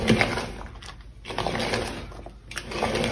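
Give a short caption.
Spatula folding chopped fruit into whipped cream in a bowl: about three slow strokes of scraping and squishing against the bowl.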